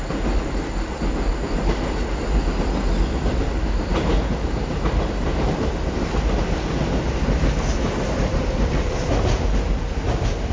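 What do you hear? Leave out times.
Electric passenger train running past close by.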